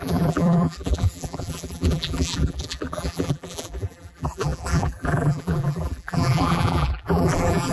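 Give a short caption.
Pug chewing and gnawing a hard dried bone chew treat: repeated crunching and clicking bites.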